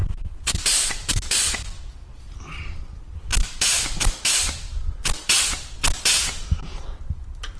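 Air-powered grease gun pumping grease into a grease fitting on a compact tractor's backhoe mount, giving about a dozen short hissing bursts in clusters of two to four.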